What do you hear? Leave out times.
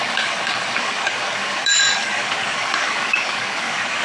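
Blended onion and garlic paste frying in oil in a non-stick wok: a steady sizzle with scattered crackles.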